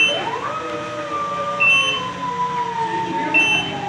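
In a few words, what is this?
scissor lift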